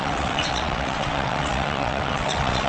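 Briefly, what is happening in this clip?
Steady rush of flowing creek water with a low rumble underneath, and a few faint short ticks scattered through it.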